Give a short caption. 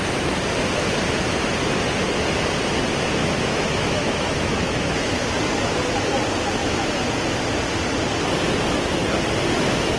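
Yellow River's Hukou Waterfall in summer flood, a great volume of silt-laden water pouring over the falls in a steady, unbroken rush.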